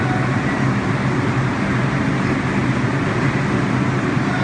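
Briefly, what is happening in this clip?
Stopped New York City subway train at a station platform: a steady, loud hum and rumble from the car's running equipment, unchanging throughout.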